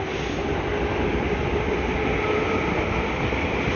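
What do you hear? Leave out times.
Tobu Tojo Line electric commuter train pulling out and gathering speed past the platform. A whine from its traction motors rises steadily in pitch over wheel and rail noise.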